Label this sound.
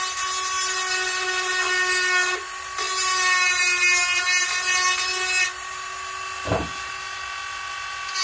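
rotary tool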